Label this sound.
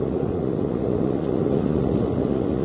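surf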